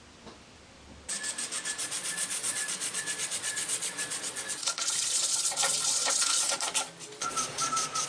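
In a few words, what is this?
spray can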